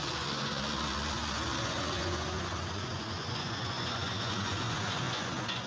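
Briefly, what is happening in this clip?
Steady engine rumble and road noise from a moving vehicle as trucks pass close alongside.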